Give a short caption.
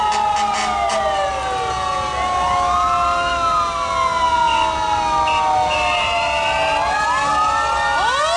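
Several fire-truck sirens wailing at once as the trucks pass, overlapping at different pitches.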